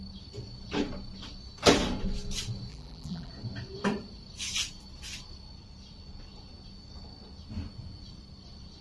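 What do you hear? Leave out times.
Scattered clicks and knocks.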